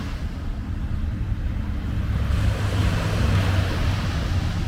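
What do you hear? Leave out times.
Small ocean waves breaking and washing up a sandy beach.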